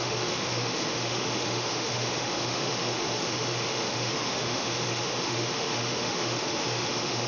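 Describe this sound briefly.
Steady whoosh of a fume extraction blower pulling smoke away while a 60 W CO2 laser engraver burns into wood, with a steady low hum underneath.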